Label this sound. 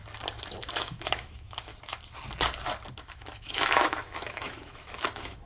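foil wrapper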